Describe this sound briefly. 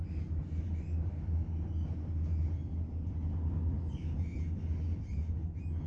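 Moving train heard from inside the carriage: a steady low rumbling hum of wheels and running gear, with occasional brief faint high squeaks.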